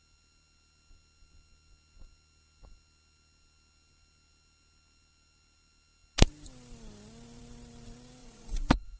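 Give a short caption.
Old cassette recording's background hum and hiss with a faint steady high whine.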